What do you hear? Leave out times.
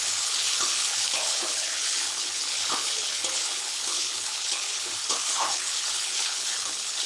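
Sliced onions and tomato pieces sizzling in hot oil in a metal kadai, stirred with a wooden spatula that scrapes and knocks against the pan again and again.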